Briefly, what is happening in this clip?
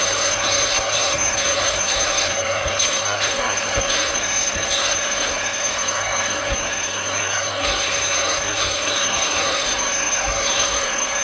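Abrasive blast cabinet in use: a steady rush and hum of the cabinet running, with the blast gun's high hiss of grit and air cutting in and out many times as a small rusty metal part is blasted clean. A few light knocks of the part against the gun or cabinet.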